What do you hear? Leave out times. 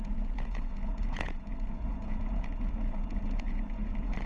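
Wind buffeting the microphone of a camera carried on a mountain bike speeding downhill, a loud steady rumble, with the bike rattling and knocking over a rough trail.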